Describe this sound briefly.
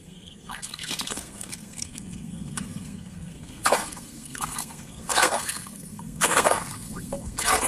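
A hand splashing and sloshing shallow river water.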